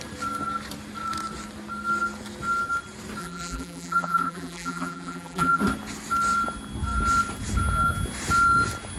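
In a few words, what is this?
reversing alarm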